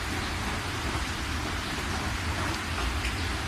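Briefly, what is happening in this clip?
Heavy rain pelting the windshield and roof of a moving car, heard from inside the cabin, over a steady low rumble of the car on the wet road.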